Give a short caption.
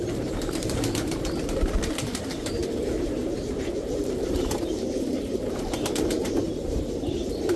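Many domestic pigeons cooing together in a continuous low chorus.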